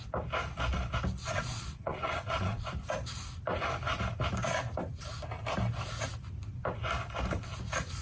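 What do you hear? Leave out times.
Benchmade Claymore automatic knife's D2 blade cutting 550 paracord into short pieces against a wooden board: a run of irregular sharp clicks as cuts go through and the blade meets the wood, with rasping as the cord is sawn and handled in gloved hands.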